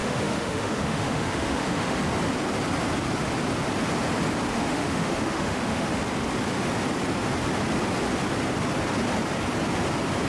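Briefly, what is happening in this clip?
Steady, loud roar of rushing whitewater.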